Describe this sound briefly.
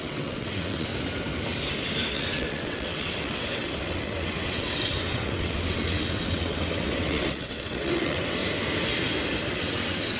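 Double-stack intermodal well cars of a CN freight train rolling past close by.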